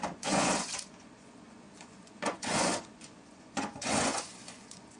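Cordless drill with a 10 mm socket running the nuts off a fuel pump access cover in three short runs, each about half a second long. A sharp click comes just before each run.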